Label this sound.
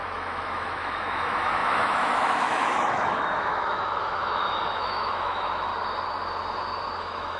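passenger train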